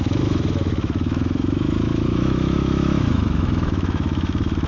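Dirt bike engine running at idle with a steady rapid putter, louder and fuller for the first three seconds or so, then settling back.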